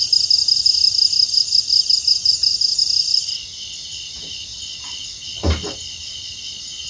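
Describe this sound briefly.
Steady chorus of night insects trilling in high, pulsing tones.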